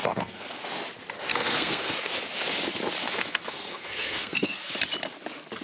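Plastic bags and cardboard boxes rustling, crinkling and scraping as they are rummaged by hand in a dumpster, with scattered knocks and a brief squeak late on.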